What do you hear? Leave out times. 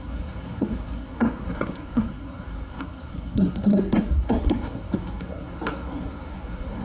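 Scattered clicks and knocks of plastic tail lamp bulb sockets and their wiring being handled and fitted into the lamp housing.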